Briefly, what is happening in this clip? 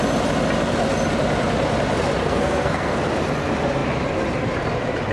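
45-ton diesel switcher locomotive running as it rolls slowly past with its flatcars, wheels turning on the rails.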